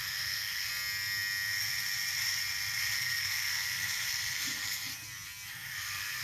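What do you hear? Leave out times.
Cordless electric hair trimmer buzzing steadily as it trims beard and head hair, with a few light ticks of the blade against the skin.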